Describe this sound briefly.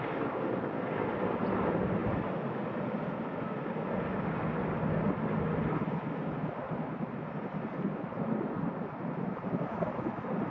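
Sikorsky CH-54A Skycrane heavy-lift helicopter flying close by.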